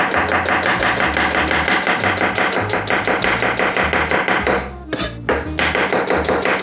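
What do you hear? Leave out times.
Chef's knife finely slicing onions on a wooden butcher-block cutting board.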